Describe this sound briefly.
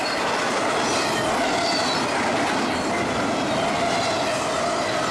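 Double-stack container freight cars rolling past, their wheels clacking over the rail joints with a steady squeal.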